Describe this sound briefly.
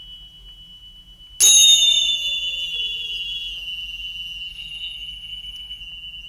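Struck metal percussion in free improvisation: a high, pure ringing tone fading slowly from a strike just before.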